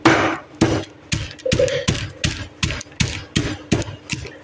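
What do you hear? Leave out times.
Cheetos being pounded and crushed.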